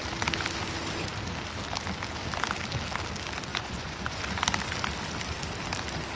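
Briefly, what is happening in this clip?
Steady rain falling.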